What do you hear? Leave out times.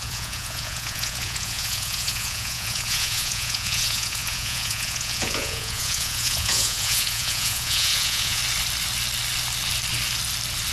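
Floured trout fillets frying skin side down in hot oil in a pan: a steady sizzling hiss that slowly grows louder. A few sharp knocks come through it.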